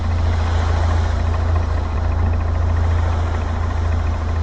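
Boat engine running steadily with a low, even hum, with water rushing between the two hulls.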